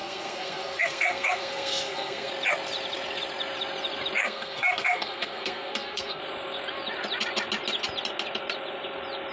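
Stick arc welding on a steel pipe-and-plate joint, crackling in short bursts of rapid clicks in the second half, over a steady hum. Several short, sharp knocks or calls come in the first half.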